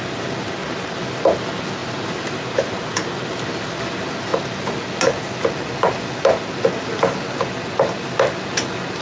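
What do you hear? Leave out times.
Silicone spatula knocking and scraping against a frying pan as ground beef and sliced sausage are stirred and broken up, over a steady sizzle of frying meat.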